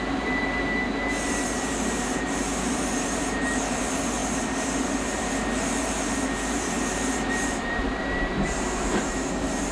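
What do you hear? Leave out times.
HVLP turbine paint-spraying system running steadily, a constant rush of air through the hose and spray gun with a steady high whine.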